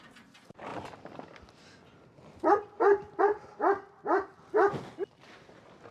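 A dog barking six times in a quick, even series, about two barks a second.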